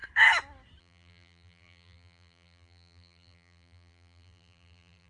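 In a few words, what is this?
rooster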